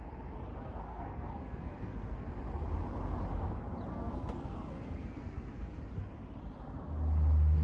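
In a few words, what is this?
traffic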